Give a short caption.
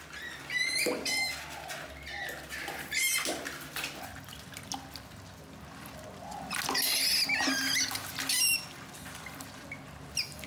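Rats trapped in a plastic bucket of water squeaking again and again in short high chirps, with splashing and scrabbling against the bucket as they thrash about.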